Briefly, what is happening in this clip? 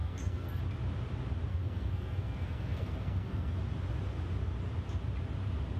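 Steady, loud low rumble with an even hiss over it, running without a break and without rhythm.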